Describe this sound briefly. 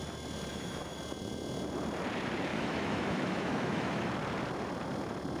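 E-flite Blade 400 electric RC helicopter heard from a camera on board: a loud rush of rotor wash and air over the microphone, with a faint high whine from the motor and gears, swelling and easing as the helicopter manoeuvres.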